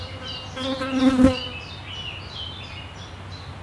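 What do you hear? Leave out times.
Forest birds chirping, short high notes throughout over a steady low hum.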